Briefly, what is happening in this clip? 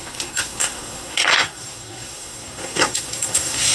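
Cordless DeWalt drill-driver running in short bursts to back screws out of a chainsaw's housing.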